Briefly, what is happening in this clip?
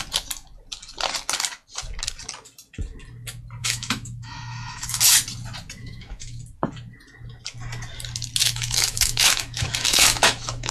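Trading cards and foil pack wrappers being handled: two spells of quick clicks and rustles as cards are flipped and shuffled.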